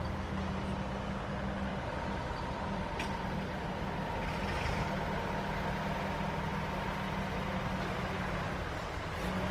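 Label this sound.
truck engine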